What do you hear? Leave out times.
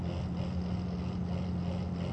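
John Deere farm tractor engine running hard under heavy load while pulling a weight-transfer sled, a steady drone that grows louder as the tractor comes closer.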